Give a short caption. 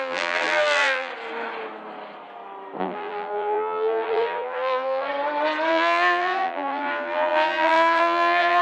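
Pagani Zonda Revolucion's AMG Mercedes V12 racing engine at high revs on a track.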